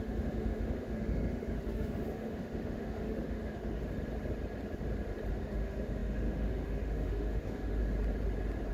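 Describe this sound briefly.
Car engine and tyre rumble heard from inside the cabin while driving, a steady low rumble with a faint constant high tone over it.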